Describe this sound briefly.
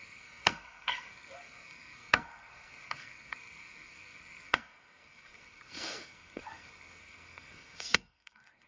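Axe chopping into the dry trunk of a dead standing tree to fell it.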